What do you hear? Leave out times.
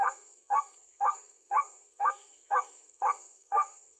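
White-breasted waterhen call.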